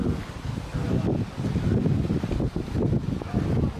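Wind buffeting the microphone: an uneven, rumbling low noise.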